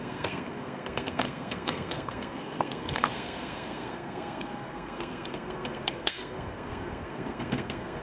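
Cardboard box and its packing being handled as a hot air rework station is lifted out: scattered knocks and clicks, with a scraping rustle of about a second a little past two and a half seconds in and a sharper knock about five and a half seconds in.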